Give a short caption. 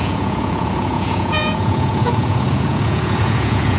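Fire engine's diesel engine running, with a steady whine over the engine noise.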